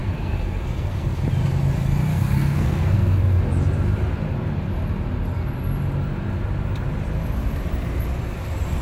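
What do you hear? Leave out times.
Tour bus engine and road noise heard from inside the bus: a steady low rumble that swells and eases as the bus moves through traffic.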